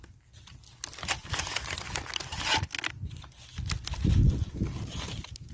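Sandwich wrapper paper crinkling and rustling as the sub is handled, in short crackling bursts. A low rumbling thump, the loudest sound, comes a little after halfway.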